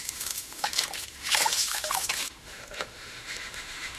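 Water splashing and trickling, with irregular knocks and clicks, cutting off abruptly about two and a half seconds in and leaving a quieter steady background.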